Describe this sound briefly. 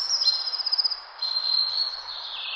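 Songbirds singing.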